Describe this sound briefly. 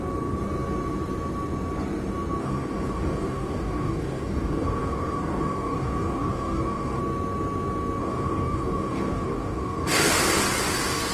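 Electric trains standing at an underground platform: a steady hum with a faint steady high tone.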